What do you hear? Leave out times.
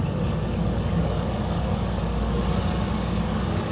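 JCB 3DX backhoe loader's diesel engine running steadily under load as the backhoe digs, with a few short sharp knocks scattered through it.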